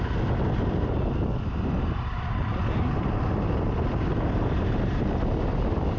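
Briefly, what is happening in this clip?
A moving vehicle running steadily, with a constant engine note and rushing noise.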